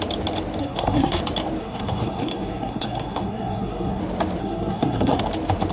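Computer keyboard typing: faint, irregular keystrokes in short runs.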